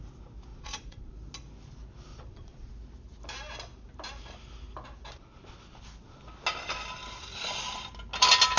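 Metal tools and a jack stand being handled, with scattered clinks and clatter, then a louder metallic rattling burst near the end.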